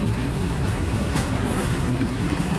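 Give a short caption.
Intermodal freight train's well cars rolling past close by: a steady rumble of steel wheels on the rails, with scattered short clicks.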